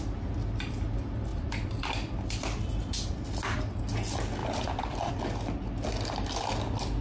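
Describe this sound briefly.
Scattered light clicks, clinks and taps of small makeup items being handled, over a steady low hum.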